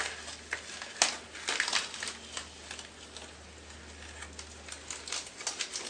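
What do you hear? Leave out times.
Blue painter's tape being peeled off a painted surface and bunched up by hand.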